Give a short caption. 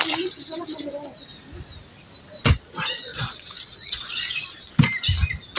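Hand hoe blade striking into soil, about six sharp chops spaced unevenly, with birds chirping faintly.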